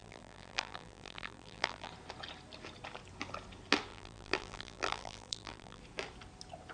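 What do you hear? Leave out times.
Close-miked chewing of a chocolate-covered strawberry: irregular wet mouth clicks and smacks.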